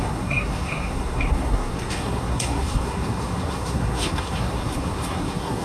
Årstad, Bergen, Norway - Working in the garden